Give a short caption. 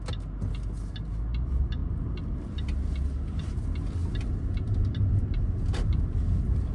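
Cabin sound of a 2013 Range Rover Sport 5.0 V8 being driven.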